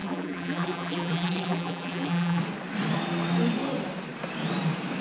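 Small electric RC model airplane's motor and propeller buzzing in flight, the pitch repeatedly rising and falling.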